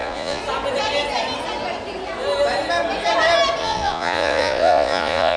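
Chatter: several people talking over one another, with the voices growing louder in the second half.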